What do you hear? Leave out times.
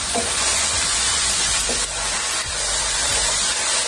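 Sliced onion, celery and minced garlic sizzling steadily in canola oil in a skillet over medium-high heat, with a wooden spoon stirring and knocking against the pan now and then.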